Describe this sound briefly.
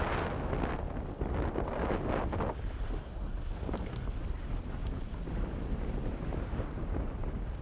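Wind rushing over the microphone of a chin-mounted GoPro on a mountain bike riding down a dirt singletrack, a heavy steady rumble, with the noise of the tyres on loose dirt swelling louder several times.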